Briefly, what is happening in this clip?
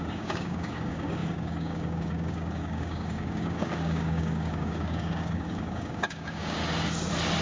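Hino dump truck's diesel engine running steadily at low revs as the truck creeps forward.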